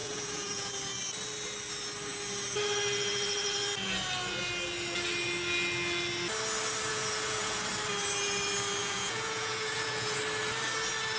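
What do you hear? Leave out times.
Flex-shaft rotary tool spinning a small abrasive disc as it cuts crosshatch grooves into a steel hammer head.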